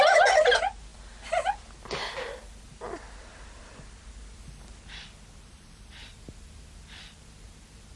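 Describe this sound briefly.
Girls laughing.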